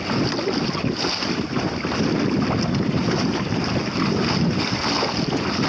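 Wind buffeting the microphone over water splashing against the hull of a small sailboat under sail through a light chop. The noise is steady and unbroken, with no engine.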